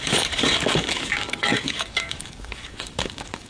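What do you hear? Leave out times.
Wood fire crackling and popping, with sharp irregular cracks throughout and a few louder knocks.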